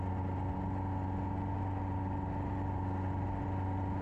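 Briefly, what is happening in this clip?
Long-tail boat's engine running steadily under way, its drone holding one even pitch with no change in speed.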